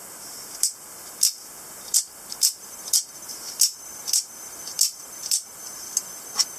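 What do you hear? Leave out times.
A small double-edged out-the-front automatic knife is fired open and snapped shut again and again.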